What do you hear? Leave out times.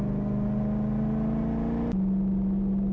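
Ford Coyote V8 of a Factory Five Type 65 Daytona Coupe at speed on track, heard on board.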